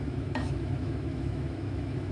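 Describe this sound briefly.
Vegetables sizzling in a frying pan as they are stirred with a wooden spatula.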